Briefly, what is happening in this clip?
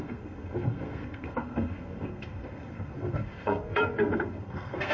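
A steel bar clanking against the front end of a large old stationary diesel engine.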